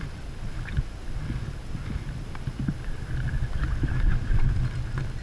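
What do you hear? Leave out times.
Choppy rumble of wind and water noise on a kayak-mounted camera, with scattered knocks and clicks from handling the rod and reel.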